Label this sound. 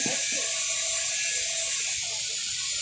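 background hiss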